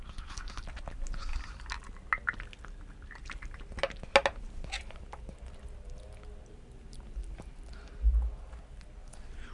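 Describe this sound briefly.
A person chewing and biting food, with scattered sharp crunchy clicks and a few dull low thumps.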